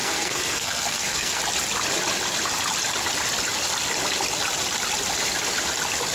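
Water trickling over a wet rock face: a steady, even hiss of running water.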